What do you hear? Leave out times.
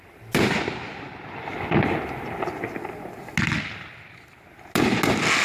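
A 500-gram Boomin' Bulldog 'Variety Baby' firework cake firing 3-inch shots.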